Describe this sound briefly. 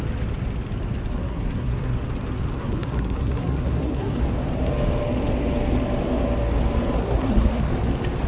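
Steady low rumble of motor traffic.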